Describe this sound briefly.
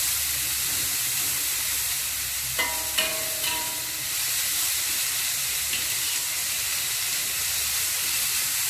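Shredded cabbage and carrots sizzling steadily in a hot wok while being stir-fried with a metal spatula, which scrapes and clinks against the pan a few times.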